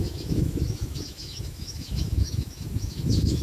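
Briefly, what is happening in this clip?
Wind buffeting the microphone in uneven gusts, the loudest sound, with small songbirds twittering and chirping steadily behind it.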